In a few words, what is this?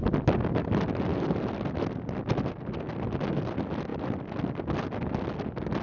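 wind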